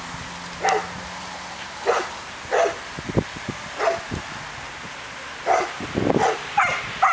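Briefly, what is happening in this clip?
Entlebucher Mountain Dog barking in short sharp barks.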